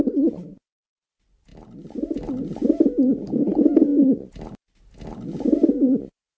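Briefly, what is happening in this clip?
Pigeons cooing in low, repeated throaty phrases, broken by brief sudden silences several times.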